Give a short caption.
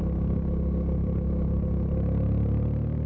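Triumph Speed 400's 398 cc single-cylinder engine and exhaust heard from the rider's seat on the move, its note rising and falling in pitch several times as the throttle opens and closes.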